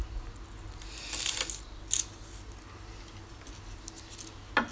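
Large chef's knife slicing through garlic cloves and knocking on a wooden chopping board, about four separate sharp cuts, as the tops and bottoms of the cloves are trimmed off.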